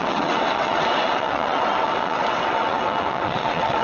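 Class 66 diesel-electric locomotive (EMD two-stroke V12) running steadily as it hauls a loaded scrap train of box wagons along the track, a steady drone with a faint steady whine over it.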